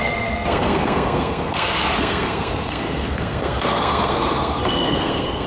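Badminton rackets striking the shuttlecock during a doubles rally: a series of sharp hits, the loudest about one and a half and three and a half seconds in. Short high squeaks from shoes on the court floor come between the hits.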